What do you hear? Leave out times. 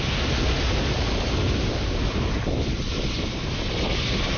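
Wind rushing and buffeting over the microphone during a fast ski descent.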